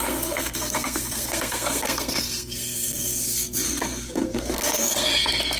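Hard plastic toy figures handled close to the microphone, clicking and scraping against each other and the table in quick irregular knocks and rubs.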